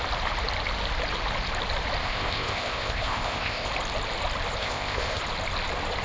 Stream sound
Binaural recordings
Sony PCM D100+ Soundman OKM II
Taimali Township, 東64鄉道, 1 April